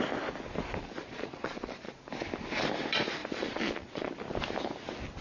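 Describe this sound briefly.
Cotton bed sheet rustling and swishing irregularly as it is folded and tucked under a hospital bed mattress to make a mitered corner, with a few light clicks.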